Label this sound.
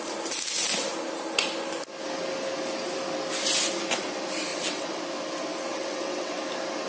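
welder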